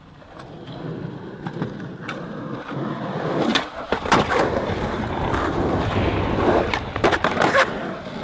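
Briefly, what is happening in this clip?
Skateboard wheels rolling on concrete, broken by about eight sharp wooden clacks of the board popping and landing. The rolling cuts out abruptly and restarts a few times as separate runs follow one another.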